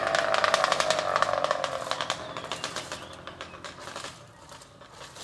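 Electric motor and gearbox of a radio-controlled scale crawler truck whining under load as it climbs over sticks and garden debris, with rapid clicking and clattering from the wheels and body. The whine falls slightly in pitch and fades over the last couple of seconds.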